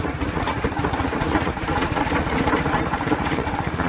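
Single-cylinder 7 HP overhead-valve engine running at a steady speed with its muffler refitted, a close, even train of firing pulses. The sound comes in abruptly at full loudness.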